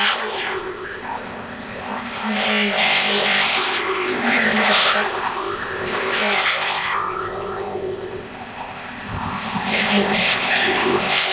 British Motorcycle Grand Prix 2004 ... 125 race ... part one ... one point stereo mic to minidisk ...
Derby, UK, 25 July 2004